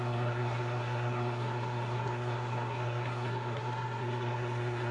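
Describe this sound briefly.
Vertical milling machine running steadily as an end mill cuts inside the throttle bore of a Porsche 911 mechanical fuel injection intake manifold, re-boring it.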